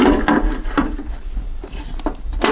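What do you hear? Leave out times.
Small steel camp wood stove being worked by hand: the front door clanks open and a gloved hand scrapes and knocks around inside the firebox.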